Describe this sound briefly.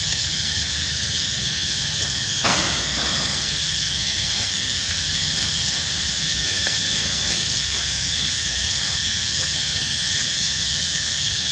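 Steady, high-pitched insect chorus going on without a break.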